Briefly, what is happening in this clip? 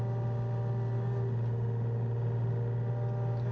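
Yanmar VIO35 mini excavator's three-cylinder diesel running steadily under digging load, with a deep engine hum and a hydraulic whine whose pitch shifts as the boom and bucket work.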